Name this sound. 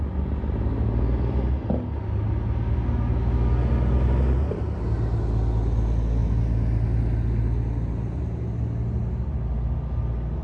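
truck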